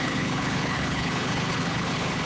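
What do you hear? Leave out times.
Subway snow-thrower car's engine and front rotary snow blower running steadily as it clears snow from the tracks: a heavy engine drone with a steady whine on top, over a constant rush of thrown snow.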